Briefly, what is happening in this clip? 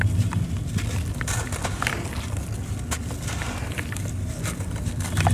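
Soaked sand-cement chunks being broken and crumbled by hand in a tub of water: irregular gritty crunches and crackles with water sloshing, over a steady low hum.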